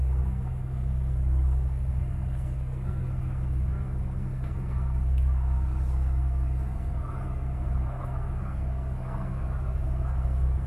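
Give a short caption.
Motorboat engine running steadily underway.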